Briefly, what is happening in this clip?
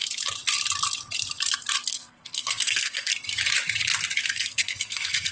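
Plastic drink-mix sachets crinkling and rustling in the hands, with many small clicks and taps, as the cut-open Rasna packets are handled and emptied.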